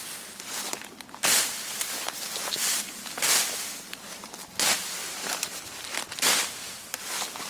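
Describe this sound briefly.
A survival baton's blade, fitted to three joined sections, swung repeatedly to cut down nettles and grass.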